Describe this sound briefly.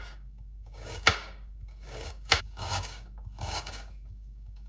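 Kitchen knife cutting ginger root on a plastic chopping board.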